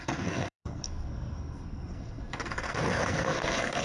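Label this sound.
skateboard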